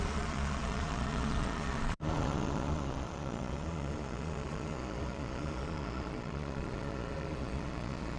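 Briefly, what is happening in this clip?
Crane's engine running steadily.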